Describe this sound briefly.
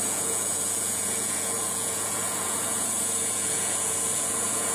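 TIG welding arc running steadily.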